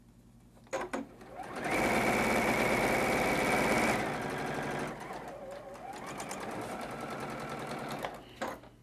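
Juki sewing machine stitching a seam through quilt fabric: it starts about one and a half seconds in, runs fast and steady for a couple of seconds, then slows and runs more quietly until near the end. A few clicks come just before and after the stitching.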